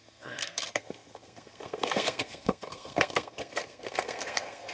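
Scissors snipping through toy-box packaging with a few sharp clicks, then a stretch of crackling and rustling plastic and cardboard as the box is handled.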